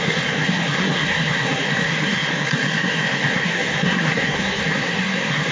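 Off-road vehicle engine running steadily at low revs as it crawls along a muddy track.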